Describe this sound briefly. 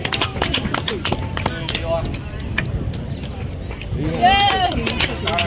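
Outdoor crowd voices.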